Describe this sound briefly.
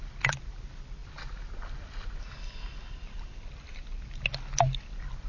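Small waves lapping at the sea surface against a camera at the water line.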